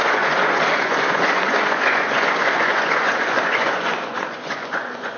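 Audience applauding, the applause dying away over the last two seconds.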